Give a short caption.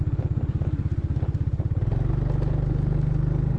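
Small motor scooter engine running steadily while riding a bumpy dirt track, with scattered knocks and rattles from the bodywork over the bumps.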